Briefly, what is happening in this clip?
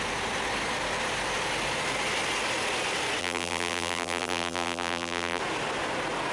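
Diesel engines of parked semi trucks idling: a steady low rumble with hiss over it.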